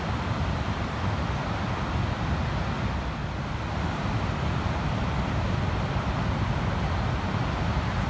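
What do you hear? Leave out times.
Ocean surf breaking on a sandy beach: a steady wash of noise with a strong low rumble, no single wave standing out.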